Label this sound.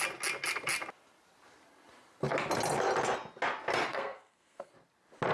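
ratchet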